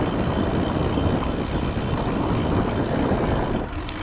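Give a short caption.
Wind rushing over the action camera's microphone together with the tyre noise of a mountain bike rolling fast on a paved road.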